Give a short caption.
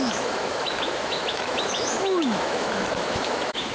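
Countryside ambience of birds.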